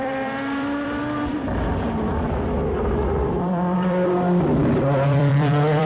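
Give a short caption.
World Rally Car's turbocharged 1.6-litre four-cylinder engine at full throttle through the gears, pitch climbing and dropping sharply at each gear change. It comes as several short clips joined, with three brief silences between them.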